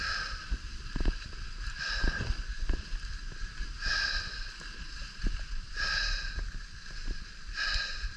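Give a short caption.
Skis sliding down groomed snow.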